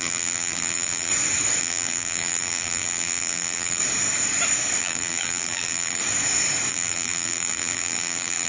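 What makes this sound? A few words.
lapwing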